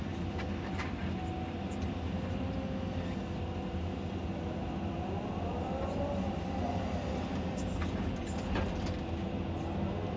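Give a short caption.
Caterpillar 320D2 hydraulic excavator working, heard from inside the cab: the diesel engine runs steadily under load with the hydraulics, and now and then short knocks and scrapes come from the toothed bucket digging into soil and stones.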